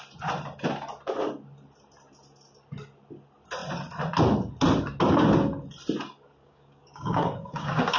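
A heavy truck wheel and its lug nuts being handled. A few light metal clicks come first, then a run of louder knocks and clunks as the wheel and tire are worked off the hub studs.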